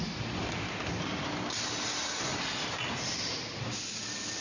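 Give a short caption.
Semi-automatic vacuum forming machine cycling as it forms sheets of plastic cup lids.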